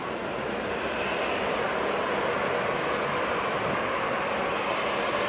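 Airliner engines running with a steady roar that slowly grows louder.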